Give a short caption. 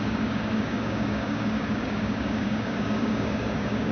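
Boeing 777-300ER's GE90-115B turbofan engines running at taxi power.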